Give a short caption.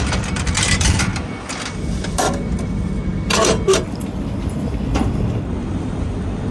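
Vending machines running with a steady low hum.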